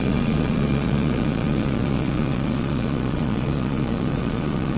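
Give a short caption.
Wood-Mizer LT15 Wide portable band sawmill running steadily, its engine under load as the band blade saws through a cypress cant.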